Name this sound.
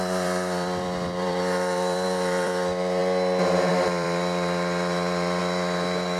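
winch engine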